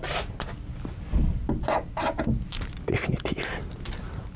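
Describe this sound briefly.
Irregular handling and scraping noises in a small room, with a few brief indistinct bits of voice.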